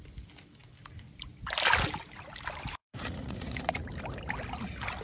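Water splashing in shallow river water as small fish are released by hand, with one louder splash about two seconds in. After a sudden cut, lighter sloshing continues as a second fish is let go.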